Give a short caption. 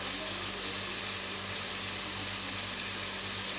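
Tomatoes and oil sizzling with a steady hiss in a kadhai on the gas flame, the tomato masala cooking down while stuffed bitter gourds are laid on top.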